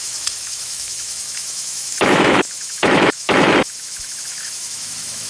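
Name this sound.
machine gun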